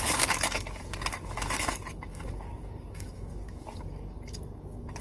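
Crinkling of a plastic snack bag of white cheddar corn puffs as a hand rummages in it for a puff, dense for about the first two seconds and then dying down to a quiet low background.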